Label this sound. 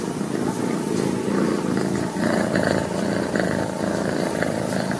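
cat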